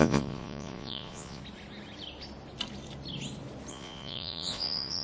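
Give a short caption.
Irregular clicks and clacks of a First Gear die-cast model front-loader garbage truck being worked by hand, its front lift arms and forks raised and lowered with a toy dumpster on a wooden tabletop.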